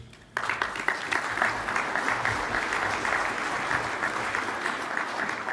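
Audience applauding, starting under half a second in and holding steady.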